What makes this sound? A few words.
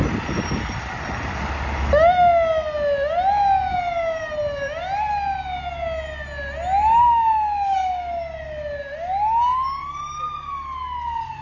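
fire truck siren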